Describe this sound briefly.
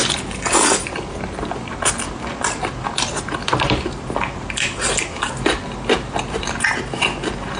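Close-miked eating of a braised pig's trotter: wet chewing and biting into the soft skin, with many small clicking mouth sounds. A few louder noisy bursts stand out.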